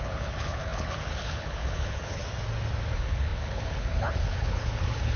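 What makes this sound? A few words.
background noise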